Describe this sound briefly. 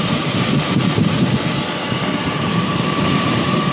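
Wind rushing and buffeting over the phone's microphone on a fast bicycle descent.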